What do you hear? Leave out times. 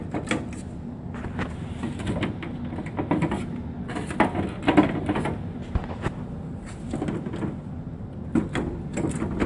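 Scattered clicks, knocks and clatter of hands handling the plastic and metal housing of an HP Designjet Z3100 large-format printer that is being taken apart.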